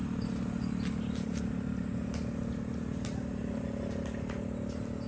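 A small engine running steadily at an even idle, with scattered faint clicks over it.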